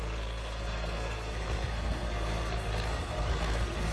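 Tractor's diesel engine running steadily under load as it pulls a field implement across tilled soil, a low even drone that grows slightly louder as the tractor comes closer.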